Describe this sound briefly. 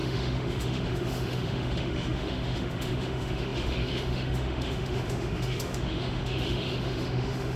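A flock of young chicken chicks peeping, with many short high cheeps overlapping throughout. Under them runs a steady low hum.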